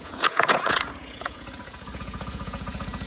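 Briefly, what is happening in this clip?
Mercury 8 hp four-stroke outboard pull-started.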